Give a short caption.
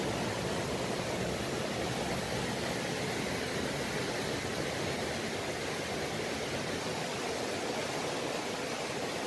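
Cyclone floodwater rushing and foaming down a flight of stone steps: a steady, unbroken rush of water.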